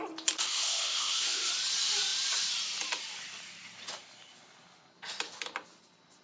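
Felt-tip marker scratching on a pine board with a wavering squeak as it traces around a wood slice, fading out about three seconds in. Then a few light knocks about four seconds in and a short run of them near the end.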